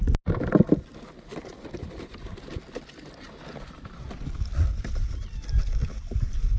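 Blue swimmer crab's legs clicking and scraping on the inside of a polystyrene fish box, with wind rumbling on the microphone.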